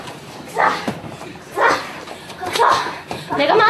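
Short, sharp shouts from human voices, about four of them roughly a second apart; the last rises in pitch.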